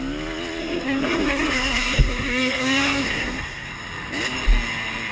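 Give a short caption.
Motocross dirt bike engine heard from on the bike, revving up and dropping back again and again through corners and jumps, under heavy wind noise. A few sharp thumps stand out.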